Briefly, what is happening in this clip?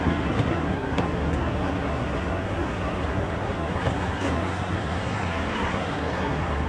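Tram in motion.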